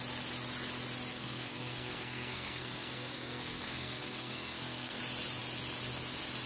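Hot oil sizzling steadily in a pan around pieces of steamed dried fish, heads included, as they shallow-fry.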